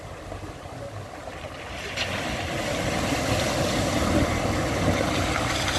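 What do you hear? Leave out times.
Dacia Duster driving through a muddy ford.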